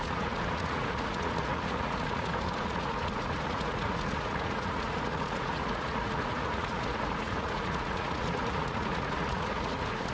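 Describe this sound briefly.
An engine running steadily under a constant rushing noise.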